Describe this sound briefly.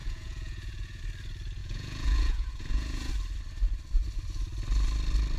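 Honda CRF110 pit bike's small single-cylinder four-stroke engine being ridden, revving up and easing off several times as it pulls through the gears, over a heavy low rumble, with a few sharp knocks from the bike on rough ground.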